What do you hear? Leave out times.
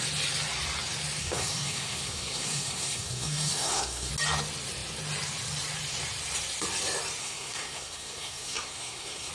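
Chopped tomatoes and minced meat sizzling in hot oil in a frying pan, stirred with a metal spoon that clicks and scrapes against the pan now and then.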